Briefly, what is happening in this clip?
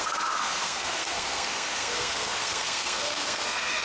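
A bird calling four short times in two pairs.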